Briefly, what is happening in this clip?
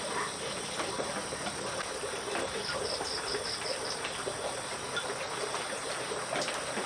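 Night insects chirping in a steady high-pitched drone.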